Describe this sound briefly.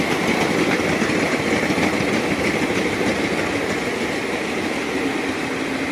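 Garib Rath Express AC sleeper coaches rolling past on the track.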